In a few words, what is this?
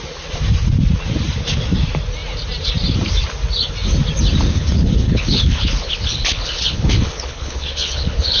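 wind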